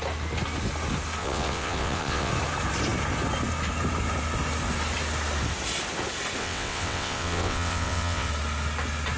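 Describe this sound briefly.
Heavy diesel earthmoving machinery, a wheel loader and dump trucks, working. The engine note steps up and down several times.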